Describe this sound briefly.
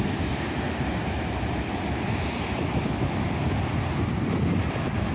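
Surf breaking and washing up a sandy beach, a steady rush without let-up, mixed with wind noise on the microphone.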